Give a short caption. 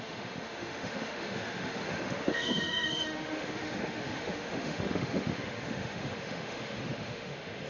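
ED9M electric suburban train approaching and running past close by, its wheel and running noise building as it nears.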